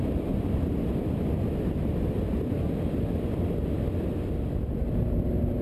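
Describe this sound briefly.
The 5.0 V8 of a 2013 Ford Mustang GT with a Roush exhaust, running loud under acceleration, heard close from a camera mounted on the car.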